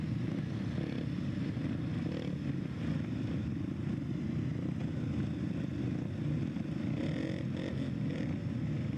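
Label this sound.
motorcycle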